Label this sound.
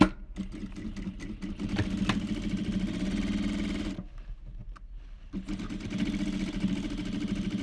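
sewing machine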